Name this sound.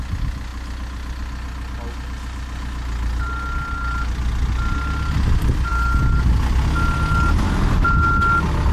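reversing alarm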